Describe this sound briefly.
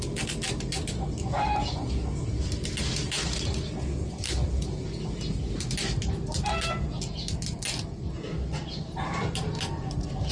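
Irregular sharp clicks and snaps of plastic as a scooter's fuel pump assembly and its filter are handled and fitted by hand, with a chicken clucking a few times.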